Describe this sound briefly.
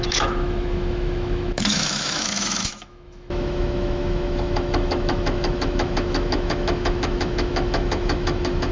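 Milling machine running a homemade face mill with high-speed-steel cutters made from broken tap shanks, taking a cut.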